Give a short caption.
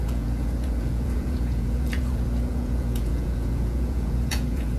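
Someone chewing a mouthful of food, with small scattered clicks and squishes, over a steady low hum.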